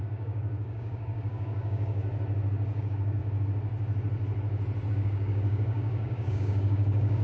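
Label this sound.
train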